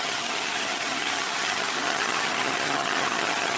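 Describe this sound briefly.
PX sherry hitting a hot stainless-steel frying pan, sizzling and boiling hard as it deglazes the pan. A steady, loud hiss.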